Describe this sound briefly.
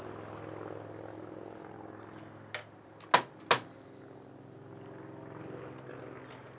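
Cordless drill-driver driving screws into a wooden board.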